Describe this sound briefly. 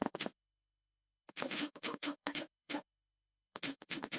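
Rapid clicking of typing on a smartphone's on-screen keyboard, in several quick bursts with short pauses between.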